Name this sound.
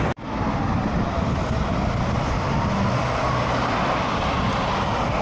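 siren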